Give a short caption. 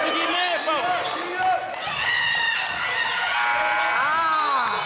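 Basketball shoes squeaking repeatedly on a hardwood gym floor, with a basketball bouncing, as players run the court during a game.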